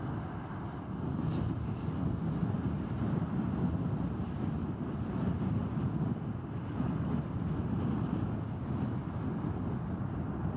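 Steady low jet-engine roar from a taxiing Airbus A310-300, mixed with wind on the microphone.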